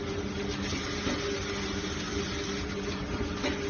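Automatic band saw cutting machine for maxi tissue rolls running, a steady mechanical hum under a constant hiss, with two short clicks, one near the end.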